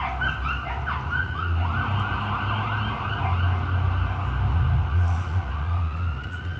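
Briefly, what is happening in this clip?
A siren sounding, first in a fast warbling yelp.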